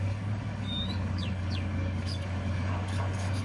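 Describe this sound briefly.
Komatsu PC200 hydraulic excavator's diesel engine running with a steady low hum as it digs. A few birds chirp over it.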